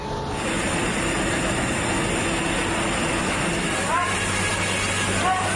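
Scene sound of a warehouse fire at night: a dense, steady rushing noise, with a low engine hum joining about three and a half seconds in and a few short raised voices calling out.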